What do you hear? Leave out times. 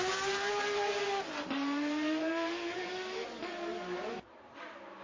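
Sports-prototype race car engines.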